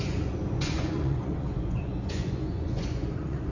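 A steady low room hum with four short rustles of a reagent bottle and glass beaker being handled.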